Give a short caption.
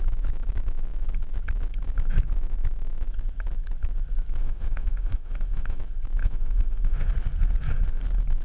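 Wind buffeting a GoPro's microphone in a strong, fluttering rumble, with scattered short crunches and clicks from ice axes and boots working into snow during a winter climb.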